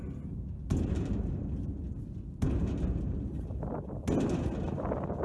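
A large metal diesel tank struck like a drum: three booming hits about a second and a half apart, each ringing on in a low rumble.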